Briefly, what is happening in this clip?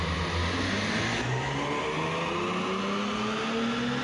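Nissan 350Z's 3.5-litre V6 with a full Borla exhaust, run up on a chassis dyno: the exhaust note climbs steadily in pitch as the revs rise.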